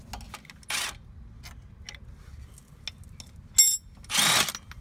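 Metal tools and hardware clicking and clinking against the strut's lower mounting bracket as the bottom strut bolt is worked on, with one sharp ringing metallic clink about three and a half seconds in and two short noises, one near the start and one near the end.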